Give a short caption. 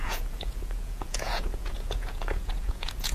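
Close-up chewing and wet mouth sounds of a soft taro paste crepe being bitten and eaten, with many small irregular sticky clicks of lips and tongue.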